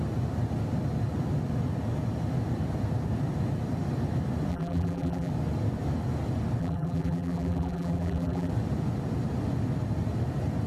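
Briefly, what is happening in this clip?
Steady drone of airflow and engines inside a KC-10 Extender tanker during aerial refueling, with a strong low hum underneath.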